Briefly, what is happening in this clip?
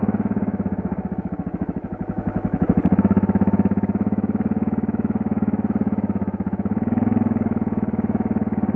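Suzuki DR650's single-cylinder four-stroke engine running steadily under way.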